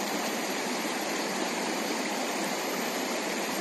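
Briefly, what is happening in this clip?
Water running over and around stones in a shallow rocky river, a steady, even rush that does not change.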